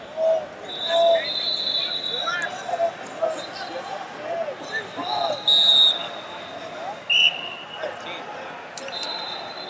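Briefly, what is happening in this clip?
Wrestling-arena ambience: referees' whistles blow short blasts several times from neighbouring mats over continuous crowd chatter and shouts.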